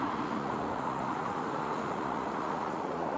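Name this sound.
traffic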